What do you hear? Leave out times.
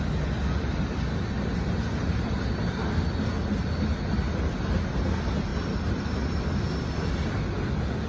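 Freight train's covered hopper cars rolling past, a steady rumble of steel wheels on rail.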